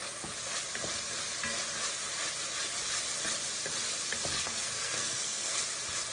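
Diced onion and carrots sizzling steadily in an enamelled cast-iron Dutch oven, stirred with a wooden spoon that scrapes and knocks lightly against the pot.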